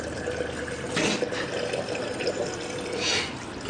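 Water running from a tap into a washbasin, with splashing as hands wash a person's face; a louder splash about a second in.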